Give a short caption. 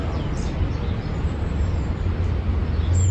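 Small birds chirping.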